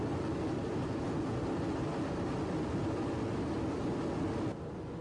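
A steady engine drone, with no clear pitch, that drops in level about four and a half seconds in.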